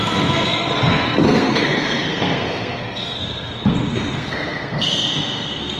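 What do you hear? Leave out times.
A basketball bouncing a few times on a hardwood gym floor, each thud echoing through the large hall.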